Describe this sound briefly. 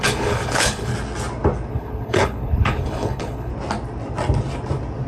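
Plastic packaging and trading cards being handled and unpacked: a string of separate sharp crinkles and clicks.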